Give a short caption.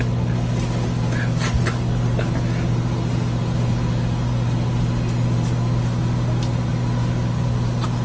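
Steady low hum of an electric fan running, with faint small sounds from a litter of puppies nursing at their mother.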